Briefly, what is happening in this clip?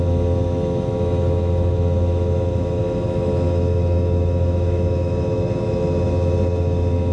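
Cabin noise of a Boeing 717 climbing after takeoff: the steady drone and whine of its rear-mounted Rolls-Royce BR715 turbofan engines, heard as several steady tones over a deep rumble.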